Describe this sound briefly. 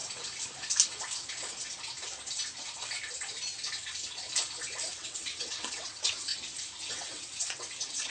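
Close-miked eating by hand: chewing, with small wet mouth clicks and crackles as fried catfish and rice are eaten, over a steady hiss of rain and a low hum.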